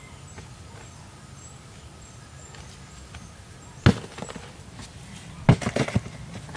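Large rocks dropped from a bank onto packed sandy soil: two heavy thuds about a second and a half apart, the second followed by a brief clatter of smaller knocks.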